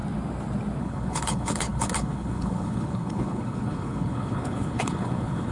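Low, steady diesel rumble of an approaching railmotor, heard from a distance. A few sharp clicks come about a second in, and one more near the end.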